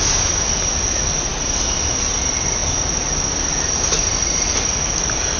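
Steady high-pitched chorus of insects from outside, one unbroken tone over a faint low background noise. A brief rustle at the very start as the camera settles.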